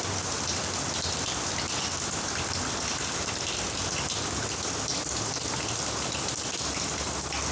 Serre, collège de Saint-Estève, Pyrénées-Orientales, France - Ambiance sous la serre d'horticulture
Preneur de son : Thierry
17 March 2011